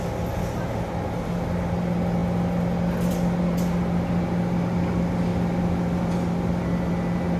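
Cabin noise inside a moving MRT train: a steady rumble with a strong low droning tone, a little louder from about one and a half seconds in, with a few faint clicks.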